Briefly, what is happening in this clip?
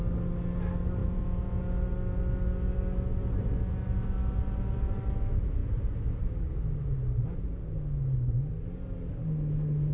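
Mazda Miata race car's four-cylinder engine heard from inside the cockpit, pulling under throttle with its pitch climbing steadily.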